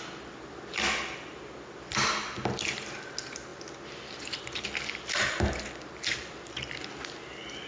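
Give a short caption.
Hands squishing and kneading a large mass of mixed slime, giving irregular wet squelches and sharp sticky pops as the slime is pressed and pulled apart.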